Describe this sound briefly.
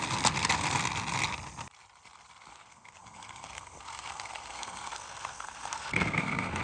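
Plastic toy dump truck's wheels rolling along rough concrete as it is pushed by hand, in several stretches that start and stop abruptly.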